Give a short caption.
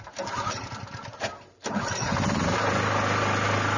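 5.5 hp single-cylinder 168F-type generator engine, running on LPG, pull-started.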